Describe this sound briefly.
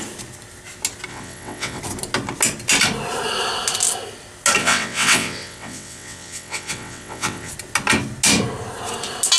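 Hand tools and metal parts handled at an open boiler control while it is being rewired.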